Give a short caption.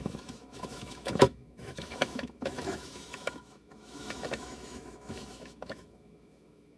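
Hands handling and repositioning a toy truck on a display turntable: an uneven run of clicks and knocks with rubbing in between.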